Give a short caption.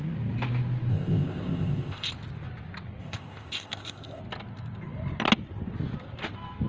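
Irregular metallic clinks and taps of a socket wrench and extension on the engine's timing-cover bolts as they are loosened and handled.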